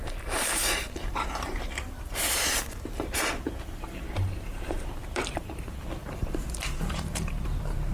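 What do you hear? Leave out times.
Close-up mouth sounds of a man eating stir-fried instant noodles.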